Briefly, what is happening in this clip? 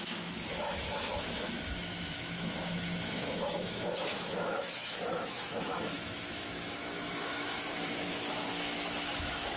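Electric pressure washer running: a steady motor hum under the hiss of the water jet spraying the tractor's engine and frame.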